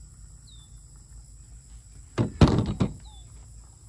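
A short, loud clatter of knocks about two and a half seconds in: long-handled Fiskars loppers being set down on a plastic folding table.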